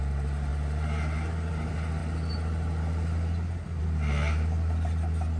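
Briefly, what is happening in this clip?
Komatsu D51PX crawler bulldozer's diesel engine running under load as it pushes soil. The engine note rises and falls as the load changes, with occasional metallic clanks.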